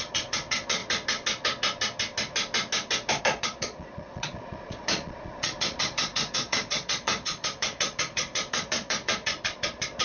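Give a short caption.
Turning gouge cutting a spinning winged pine blank on a wood lathe: an interrupted cut.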